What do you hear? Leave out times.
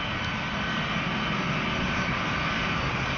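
Jet airliner engines at takeoff power.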